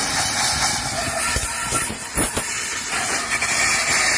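Compressed-air blow gun hissing steadily as it blows out the holes of a grooved steel hydraulic part, with a few light knocks about two seconds in.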